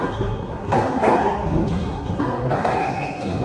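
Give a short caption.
Squash rally: the ball is struck by rackets and knocks against the court walls again and again, with short high squeaks from shoes on the wooden court floor.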